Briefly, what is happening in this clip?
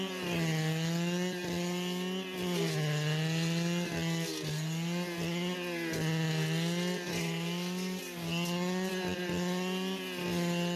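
Two-stroke brush cutter engine running at high revs, its pitch dipping and recovering again and again as the cutting load comes and goes.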